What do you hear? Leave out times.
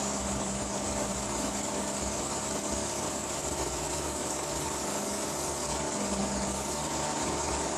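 ASP 56 model aircraft glow engine with propeller running steadily at high speed on a test bench, its first run-in, set rich so that a lot of fuel comes out of the exhaust.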